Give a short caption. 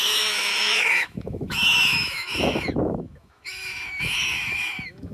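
Warthog squealing in distress while seized by a leopard.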